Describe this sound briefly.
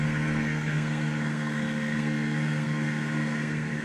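Small motorboat's outboard engine running at a steady cruising speed, a constant drone heard from the kayak it is towing.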